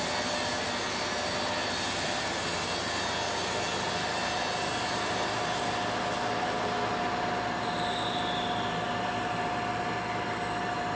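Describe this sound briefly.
Deckel Maho CNC machining centre running: a steady mechanical hiss with even humming tones.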